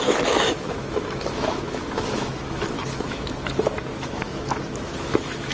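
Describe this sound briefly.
Close-up eating sounds: a person chewing and biting braised lamb's head meat in garlic sauce, with wet clicks and crackles as the meat is torn off the head by gloved hands.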